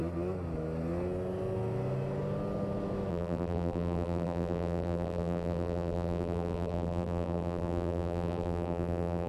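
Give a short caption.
2018 Polaris XCR 800 snowmobile's two-stroke twin engine running under way on the trail.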